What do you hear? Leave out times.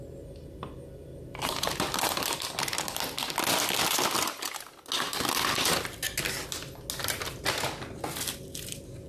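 Foil-lined plastic snack pack crinkling as it is handled and opened, in irregular bursts with quieter pauses between them.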